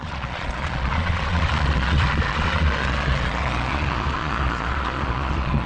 Soundscapes > Urban
Car passing Recording 38
Cars, vehicle, Road